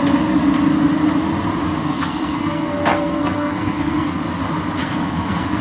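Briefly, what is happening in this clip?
Diesel engines of a Komatsu PC200 excavator and a Mitsubishi Fuso Canter dump truck running steadily while the truck is loaded with dirt.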